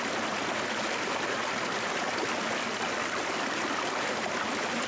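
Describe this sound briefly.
Stream water running, a steady rushing and trickling.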